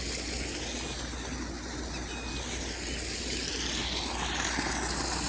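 Steady running noise of a vehicle travelling along a road: a constant low engine hum under an even wash of road and wind noise, growing slightly louder near the end.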